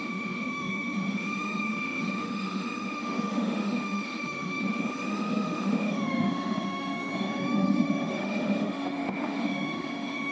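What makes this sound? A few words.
paddle mixer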